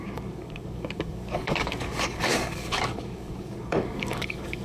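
A hobby knife cutting the thin plastic webbing between HO scale flex track ties: a few small clicks and scrapes, with a sharp snap near the end as the plastic gives way.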